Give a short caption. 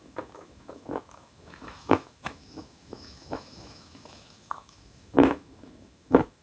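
A mouth crunching and chewing a crisp meringue close to the microphone.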